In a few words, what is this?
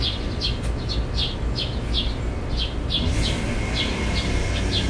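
bird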